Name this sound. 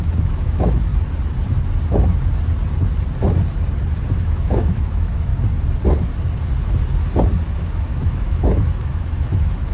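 rain on car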